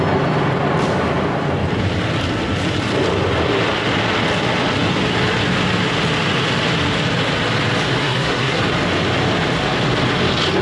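Automatic car wash heard from inside the car: spinning cloth brush strips and water spray beating against the side window and body in a steady rush, with a low steady hum underneath.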